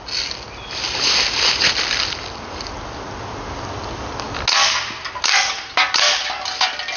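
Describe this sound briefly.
Umarex Steel Strike CO2 BB rifle firing.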